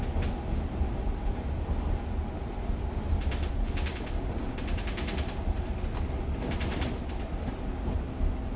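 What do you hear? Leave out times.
Cabin of a Gillig Advantage low-floor transit bus under way: a steady low rumble of engine and road, with bursts of rattling and clatter from the body.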